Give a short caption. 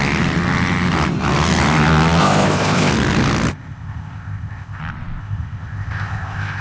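Several racing ATV engines revving hard, pitch climbing and dropping repeatedly as the quads accelerate and shift.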